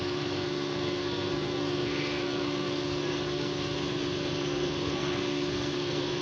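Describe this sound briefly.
Tow truck's engine idling steadily, with a constant droning hum.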